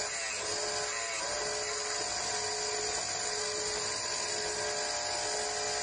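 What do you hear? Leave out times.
A grinding machine runs steadily as its wheel grinds the teeth of a gear hob cutter, with a faint regular pulse.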